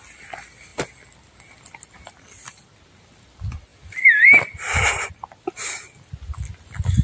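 Mostly near silence, broken about four seconds in by one short whistle that dips and then rises in pitch. Faint low rumbling follows near the end.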